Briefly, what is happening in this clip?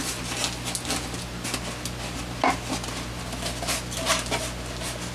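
Rolled aluminium foil being wound around a cardboard paper towel tube by hand: faint crinkling and rustling.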